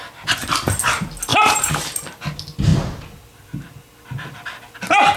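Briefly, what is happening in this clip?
Two dogs, a grown dog and a six-month-old puppy, play-fighting.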